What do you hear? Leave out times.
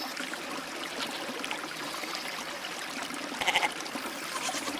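Goats bleating.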